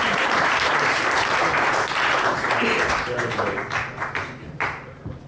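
Audience applauding at the end of a stand-up set. The clapping thins out and fades over about four seconds, with one last clap near the end.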